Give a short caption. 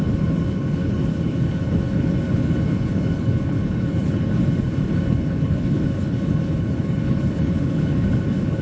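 Steady cabin noise of a Boeing 737 Next Generation airliner climbing after takeoff, heard from a window seat: a dense low rush of airflow and CFM56-7B engines running at climb power, with a few steady whining tones over it.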